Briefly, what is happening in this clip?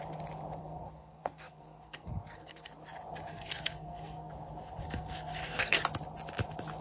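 Hands handling small decorations and a plastic tray of clay over a glass bowl of slime: scattered light taps and clicks, with short stretches of scraping.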